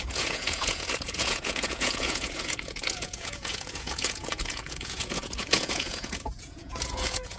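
Clear plastic bag crinkling as it is handled and pulled open by hand: a steady run of small crackles.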